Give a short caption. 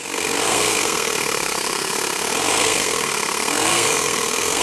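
Miniature two-cylinder four-stroke model engine starts up and runs.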